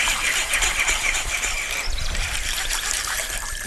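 Water splashing and trickling as a small hooked largemouth bass is reeled in and thrashes at the surface beside a kayak.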